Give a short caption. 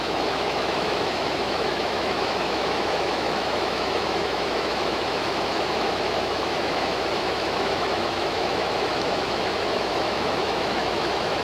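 Shallow river rushing over rocks in riffles: a steady, even rush of water.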